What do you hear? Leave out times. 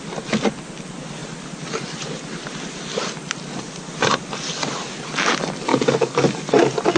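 Mora manual ice auger cutting into lake ice.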